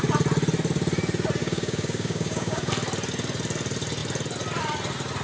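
A small engine running with a rapid, even chugging that grows steadily fainter.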